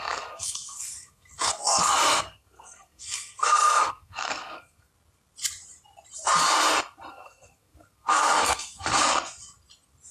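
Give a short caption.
A man breathing hard through the mouth from the exertion of push-ups: about a dozen forceful, rasping breaths, some coming in quick pairs, with short pauses between.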